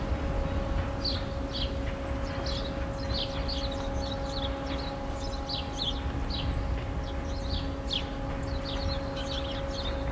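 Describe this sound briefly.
Small birds chirping busily over the steady hum and low rumble of a Siemens Desiro diesel multiple unit approaching slowly.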